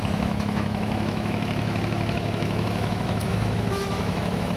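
Diesel engine of an abra, a wooden water taxi, idling steadily with a low hum.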